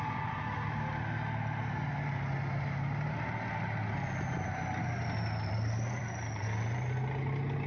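Tracked armoured vehicle driving, its engine running loud and steady, with a high whine that dips about five seconds in and rises again.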